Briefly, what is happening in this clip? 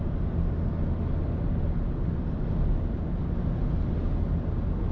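Renault Captur TCe 1.2's turbocharged four-cylinder petrol engine and road noise while driving, a steady low drone with no revving.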